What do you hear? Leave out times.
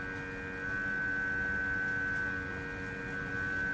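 Hot air rework station running over a MOSFET on a laptop motherboard during soldering.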